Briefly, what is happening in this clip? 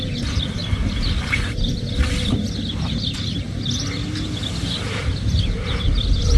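Small birds chirping throughout, over a low rumble of wind on the microphone.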